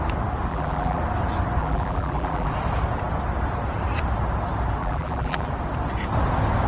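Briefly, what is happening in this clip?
Spoon-carving knife being stropped on a hand-held leather strop: soft strokes with a few faint clicks over a steady outdoor hiss.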